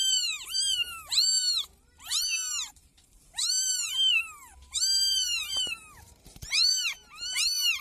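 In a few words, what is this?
kitten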